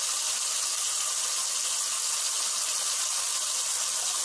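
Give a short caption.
A steady stream of water pouring into a plastic colander basket and splashing on its perforated bottom, an even, unbroken splashing that does not change.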